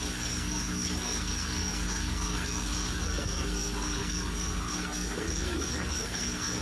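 A cricket chirping steadily, a high tone in quick, evenly spaced pulses, faint over a low electrical hum.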